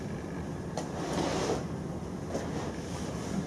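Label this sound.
keyboard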